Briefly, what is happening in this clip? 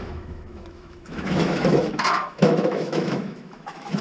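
Old electric stove being tipped and shoved into the back of a car: sheet metal scraping and bumping in long surges, with a few sharp knocks.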